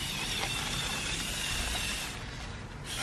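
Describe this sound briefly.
Lego Technic Volvo L350F wheel loader's electric motors and gear train whining as it drives through snow, stopping and starting a few times.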